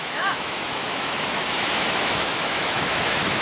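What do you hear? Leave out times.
Surf breaking on a sandy beach, a steady rushing wash of waves, with wind buffeting the microphone.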